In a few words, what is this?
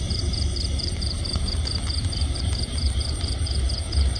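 cricket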